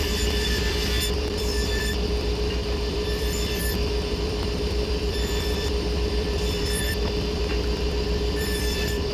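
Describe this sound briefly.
Cabinet table saw running steadily, a constant motor hum with a steady whine.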